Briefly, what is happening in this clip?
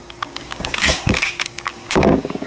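Toy cap-gun revolver being handled and loaded: irregular sharp plastic and metal clicks and clacks as the cylinder is worked and shell cartridges are pushed in.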